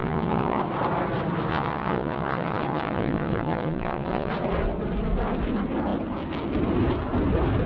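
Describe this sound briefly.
Saab 35 Draken's afterburning turbojet during a flying display.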